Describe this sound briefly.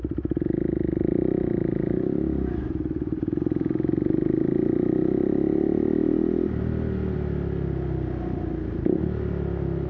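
KTM 390 Duke's single-cylinder engine through an SC-Project exhaust with its dB killer removed, ridden at low speed inside a parking garage. The revs climb and hold, fall away, climb again and fall again.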